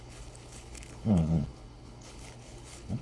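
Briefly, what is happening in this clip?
A person biting into and chewing avocado toast.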